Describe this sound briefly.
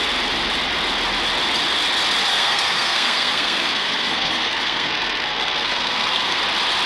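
Two coupled Chiltern Railways Class 165 diesel multiple units arriving at a platform.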